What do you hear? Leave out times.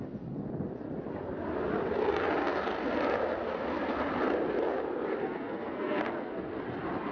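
Mitsubishi F-2 fighter's General Electric F110 turbofan jet engine at takeoff power, a loud steady roar as it lifts off from a touch-and-go and climbs away.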